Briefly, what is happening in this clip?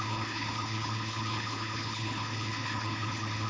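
Vehicle engine running at a steady cruising speed, an unchanging low drone with a thin steady whine above it, heard from a camera mounted on the moving vehicle.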